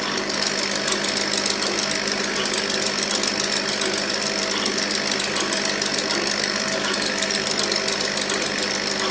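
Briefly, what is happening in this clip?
Laser cutter's gantry motors chattering in a fast, even stream of ticks as the cutting head darts through many short cuts in a thin wood sheet, over a steady hum and hiss.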